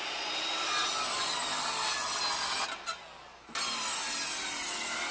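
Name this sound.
circular saw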